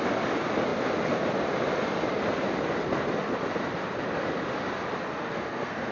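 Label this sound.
motorcycle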